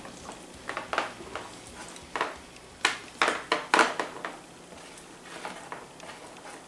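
A person eating with her mouth crammed full of gummy fruit snacks: short, wet chewing and breathing noises that come in irregular bursts and cluster about three to four seconds in, as she struggles to get the sticky mass down.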